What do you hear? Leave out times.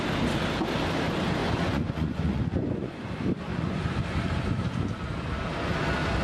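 City street traffic noise.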